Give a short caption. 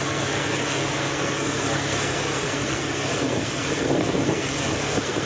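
Steady low drone of a river passenger launch's engine while underway, under a constant wash of wind and water noise.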